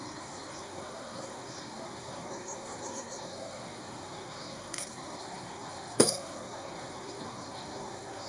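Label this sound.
outdoor ambience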